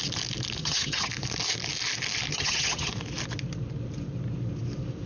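A hockey card pack's wrapper being torn open and crinkled by hand: a dense crackling rustle for about four seconds that stops as the cards come out, leaving only faint handling of the cards.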